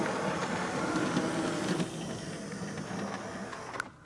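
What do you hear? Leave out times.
A 00 gauge model train running along the track on an analogue shuttle layout.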